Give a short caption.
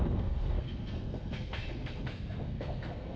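Indian passenger express train running on the track: a loud, heavy rumble of the wheels and coaches.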